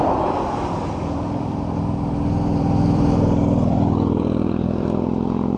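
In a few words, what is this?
motorcycle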